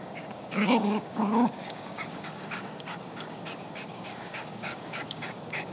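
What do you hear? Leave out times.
Silky terrier growling and whining in short, intermittent bursts while playing with a ball, with scattered light clicks and scuffs between them.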